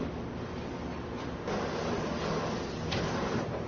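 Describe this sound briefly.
Irregular knocks and clatters of kitchen handling, about a dozen spread through the stretch.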